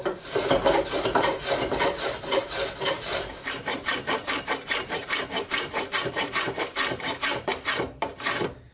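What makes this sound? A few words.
hand plane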